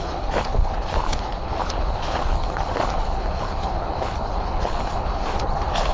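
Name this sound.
footsteps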